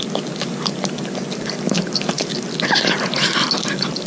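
Chihuahua chewing and crunching on a chicken foot held out by hand: faint, irregular little crunches and clicks of teeth on bone, busier about three seconds in.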